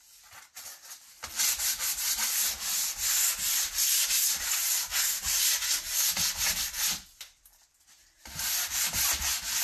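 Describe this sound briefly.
Sandpaper held by hand rubbing over a painted wooden cabinet-door frame in back-and-forth strokes, the final sanding of the finish. It stops briefly a few times between passes.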